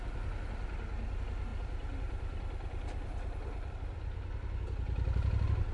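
Honda NC750X parallel-twin motorcycle engine running at low speed, a steady low pulsing rumble that swells briefly near the end.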